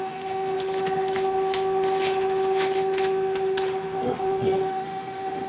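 Foam packing wrap and a foil anti-static bag crinkling as they are unwrapped and handled, a run of crackles and rustles from about a half to three and a half seconds in, over a steady hum.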